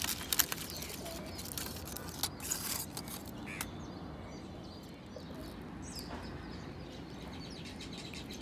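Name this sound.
aluminium foil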